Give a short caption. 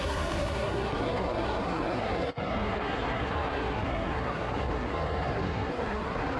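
Shallow river water rushing steadily over a concrete spillway apron close to the microphone.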